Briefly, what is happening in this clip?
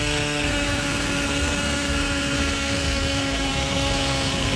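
Cordless hammer drill boring into a concrete wall.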